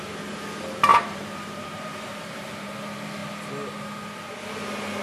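Steady mechanical hum of workshop machinery, with a single sharp clank about half a second in that rings briefly.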